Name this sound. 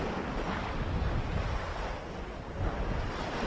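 ocean waves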